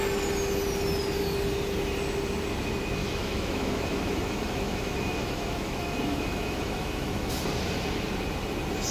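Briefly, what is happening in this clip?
CNC router spindle winding down with a falling whine over a steady machinery hum.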